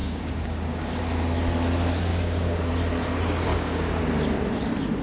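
A steady low engine hum that stops about four and a half seconds in, with small birds chirping repeatedly over it.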